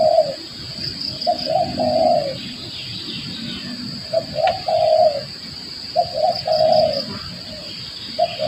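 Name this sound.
dove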